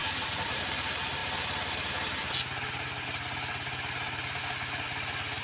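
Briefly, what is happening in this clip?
Stationary engine running steadily, driving a homemade band sawmill.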